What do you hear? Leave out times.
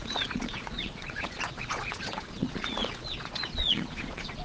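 Young white ducklings peeping over and over in short, high, falling calls while dabbling their bills through shallow muddy water, with many small wet clicks and smacks.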